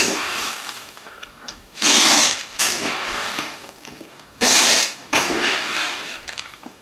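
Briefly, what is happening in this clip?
Dry grain scooped from a plastic bucket and poured into a plastic bottle hopper.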